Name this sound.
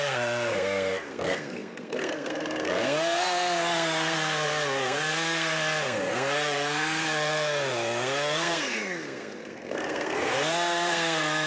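chainsaw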